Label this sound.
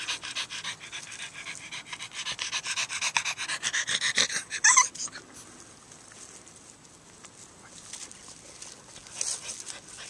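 dog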